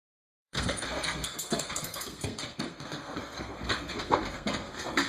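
Dogs playing and scuffling on a tile floor, their claws clicking and scrabbling on the tiles in quick irregular bursts, starting after a moment of silence.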